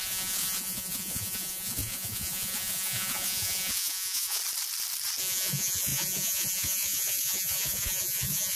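Beef slices frying in hot oil in a pan: a steady sizzle. The sizzle changes abruptly twice, becoming brighter and hissier about five seconds in.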